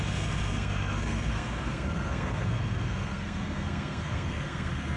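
Pickup truck engine running hard under load as the truck climbs out of a deep muddy rut: a steady low drone under a broad rushing noise, easing off slightly toward the end.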